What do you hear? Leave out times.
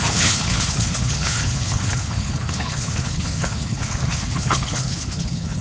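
A motor running steadily with a low hum, with scattered rustles and clicks over it.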